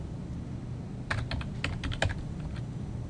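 Computer keyboard being typed on: a single keystroke, then a quick run of about eight keystrokes a little under one and a half seconds in and one more shortly after, as digits of an IP address are entered. A low steady hum runs underneath.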